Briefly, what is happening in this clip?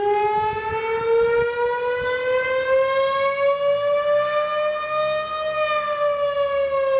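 Federal STH-10 outdoor warning siren sounding its noon test.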